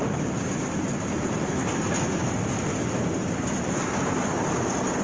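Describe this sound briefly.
Loaded ethanol tank wagons of a freight train rolling steadily past on the rails, with a steady high whine above the rolling noise.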